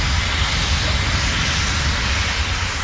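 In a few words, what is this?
rocket engine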